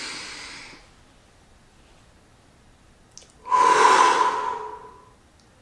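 A person's slow, deep breathing: a long inhale through the nose that fades over about a second, a held pause of a couple of seconds, then a louder exhale through the mouth lasting about a second and a half, with a faint whistle through the lips.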